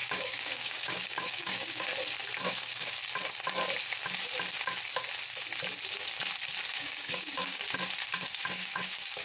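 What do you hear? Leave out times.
Garlic and red onion sizzling in hot oil in a cast iron skillet, stirred and scraped around the pan with a wooden spoon.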